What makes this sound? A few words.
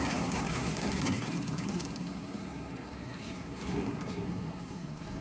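go-kart engine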